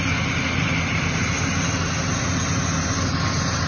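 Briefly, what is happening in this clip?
Crawler excavators' diesel engines running steadily, powering large hydraulic disc saw attachments that are cutting slots into a concrete and rock floor under a water spray.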